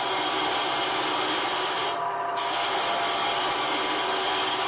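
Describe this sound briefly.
Bowl gouge cutting into the spinning wooden tenon of a bowl on a wood lathe, plunging straight in to remove the bulk of the tenon.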